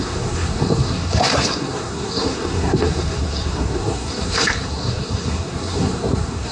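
Chunks of raw potato dropped into a steel pot of water, making a few separate plops. The loudest comes about a second in and another just under four and a half seconds in, all faint.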